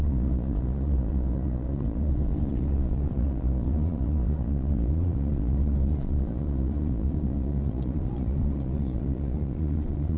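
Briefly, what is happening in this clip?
Airbus A321neo cabin noise in the climb just after takeoff: a steady low rumble of engines and airflow.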